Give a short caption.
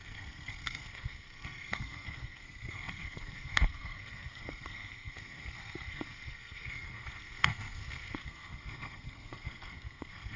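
Mountain bike riding fast down a dirt forest trail: tyres rumbling over the ground.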